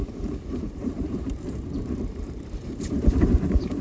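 Mountain bike rolling over a bumpy dirt trail: low rumble from the tyres and irregular knocks and rattles as the bike jolts, with a few harder jolts near the end.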